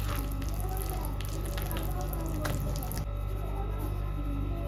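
Wire whisk stirring a wet, sticky yeast dough in a glass bowl: soft squelching with a few light clicks of the wires against the bowl, over a low steady hum; the sound changes and goes quieter after about three seconds.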